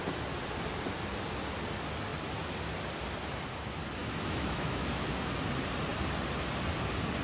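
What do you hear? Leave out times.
Rushing water of a mountain river tumbling over rocky cascades in a gorge.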